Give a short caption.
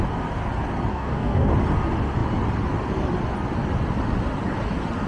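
Steady city road traffic: a constant low rumble with a hiss of passing cars' engines and tyres.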